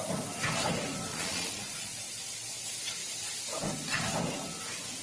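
Forging production line machinery running over a steady hiss, with two louder bursts of machine noise about three and a half seconds apart, each carrying a hiss.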